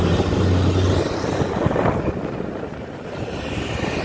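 A Hino truck with a long cargo body driving past close by. Its engine drone drops away about a second in, leaving tyre and road rush that fades as it moves off.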